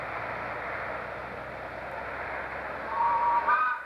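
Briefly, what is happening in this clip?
Steam locomotive whistle blowing.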